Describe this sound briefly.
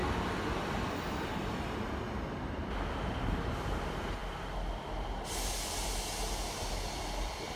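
Diesel train running at the station platform.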